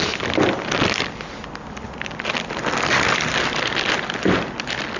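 Paper and dental bibs crinkling as they are handled and laid out, in irregular bursts, with two short knocks of something set down on the table, one about half a second in and one near the end.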